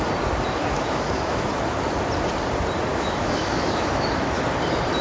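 Steady outdoor background: an even rushing noise with short, faint, high chirps scattered through it.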